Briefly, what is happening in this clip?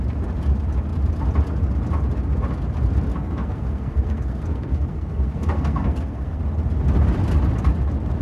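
Car driving.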